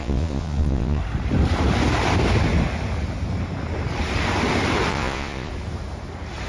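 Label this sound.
ocean waves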